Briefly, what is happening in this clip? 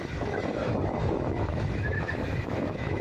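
Motorcycle on the move: its engine running under a heavy, fluttering rush of wind on the microphone.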